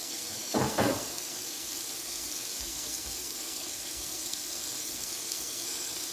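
Sliced Cajun andouille sausage sizzling in oil in a stock pot: a steady frying hiss. Two brief louder sounds come about a second in.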